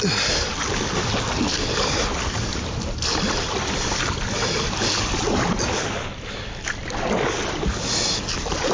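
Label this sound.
kayak paddling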